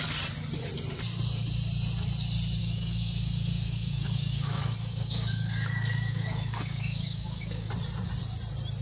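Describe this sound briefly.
Insects chirring steadily in two high, even tones.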